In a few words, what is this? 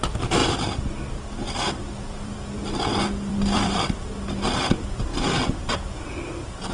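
palette knife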